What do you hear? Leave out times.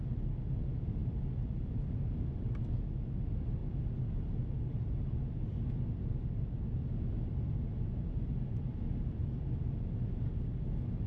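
Steady cabin noise of an Airbus A350-900 in the climb: its Rolls-Royce Trent XWB engines and the airflow over the fuselage, heard from inside the cabin as an even, deep rumble.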